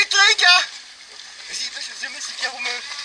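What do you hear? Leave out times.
Mountain bike tyres splashing through a shallow flooded lane, a steady watery hiss, with several short bursts of voices calling out.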